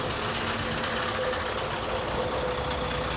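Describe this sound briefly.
Engines of a column of heavy trucks running as they drive slowly along, a steady rumble with no sharp events.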